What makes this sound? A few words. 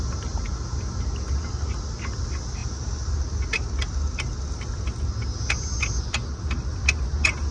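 bolt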